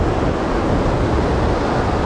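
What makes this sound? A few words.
ocean waves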